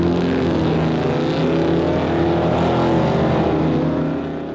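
Muscle car's engine at full throttle accelerating down a drag strip, its pitch climbing, with a drop about three and a half seconds in as it shifts gear before climbing again. The sound cuts off abruptly near the end.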